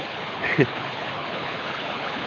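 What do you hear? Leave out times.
Creek water rushing over rocks.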